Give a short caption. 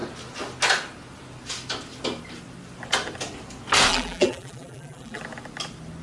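Irregular knocks and clunks of someone moving about a kitchen, like cupboard doors and things being set down on a counter.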